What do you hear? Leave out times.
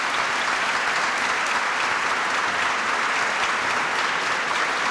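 Large audience applauding steadily, a dense, even clapping.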